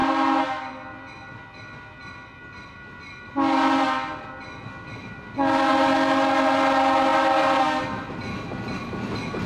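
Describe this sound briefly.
Grade-crossing warning bell ringing steadily as diesel switcher SW8m #803 approaches running light. The switcher sounds its chime horn in the grade-crossing pattern: long, long, short, long.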